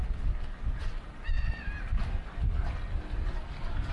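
A walker's footsteps on snow-covered pavement, low thuds at about two steps a second. About one and a half seconds in, a short high call sounds and dips slightly in pitch at its end.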